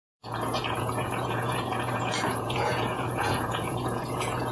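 Brown stew chicken simmering in a pot on the stove, bubbling with a few short pops over a steady low hum; it starts about half a second in.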